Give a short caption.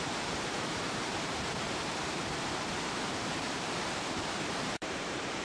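Steady rushing of Webster's Falls and the tumbling creek water below it.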